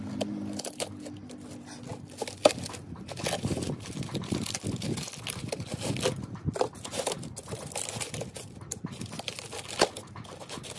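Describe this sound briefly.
Hands working on old laptop parts: irregular scraping, crinkling and light clicks.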